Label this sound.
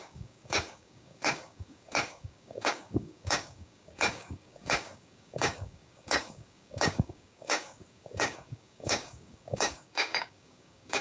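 hammer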